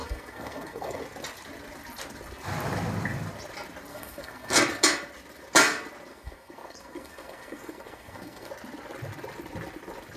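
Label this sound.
washing machine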